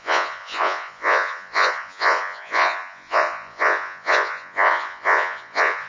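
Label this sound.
dog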